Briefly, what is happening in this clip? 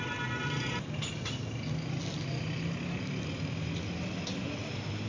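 Oil sizzling and hissing on a large flat iron tawa as parathas fry.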